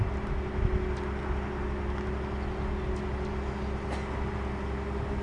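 An engine running steadily at a constant pitch, driving the winch that hauls the railway coach along the track, with wind rumbling on the microphone.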